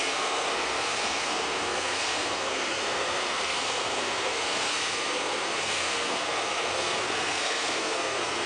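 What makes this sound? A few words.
hair dryer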